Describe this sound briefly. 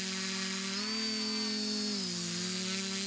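XJ470 multirotor drone's electric motors and propellers whining steadily, heard close up through the onboard camera.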